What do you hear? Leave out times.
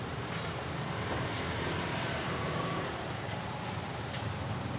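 Steady rumble of passing road traffic.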